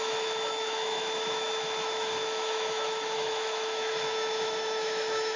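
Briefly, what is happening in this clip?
Fireball V90 CNC router's spindle running steadily with a constant high whine as its fine bit drills a copper-clad circuit board.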